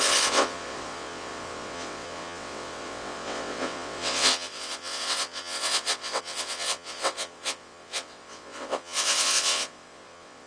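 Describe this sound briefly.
Parkside cordless drill-driver driving screws through a metal bike-hook bracket into wall plugs in drywall, run in many short trigger bursts.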